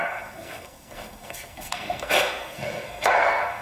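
Wooden pieces of a mitered half-lap joint handled and laid together on a wooden workbench: a few light knocks and rubs, with one sharp wooden knock about three seconds in.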